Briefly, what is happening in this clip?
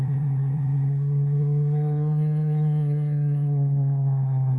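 Motorcycle engine running hard through a string of bends.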